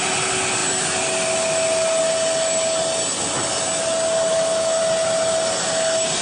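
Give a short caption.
Portable carpet cleaner running steadily, its motor's rush and a steady whine coming through the hose as the nozzle sucks water up off the carpet.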